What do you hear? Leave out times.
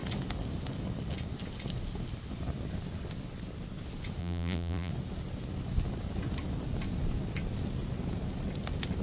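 Fire burning in a fireplace: frequent crackles and sharp pops over a steady low rumble of the flames.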